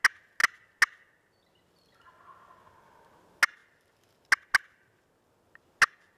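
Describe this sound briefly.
Turkey yelps and sharp cutts, loud and close, in quick runs of notes.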